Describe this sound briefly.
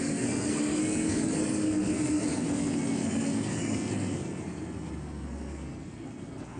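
Truck engine running hard on a rough dirt road, heard from the open cargo bed along with wind and road noise.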